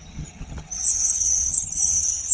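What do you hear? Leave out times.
Nestling songbirds begging.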